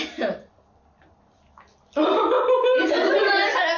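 A person gargling a mouthful of water: a loud, wavering gurgle that starts suddenly about two seconds in and keeps going, after a brief burst of voice at the start.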